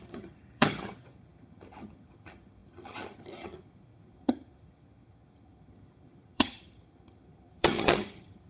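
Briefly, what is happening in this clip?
Steel automatic-transmission parts (drums, pistons, retainers, washers) clanking and clinking as they are handled and set down on a metal workbench: irregular sharp knocks, a few ringing briefly.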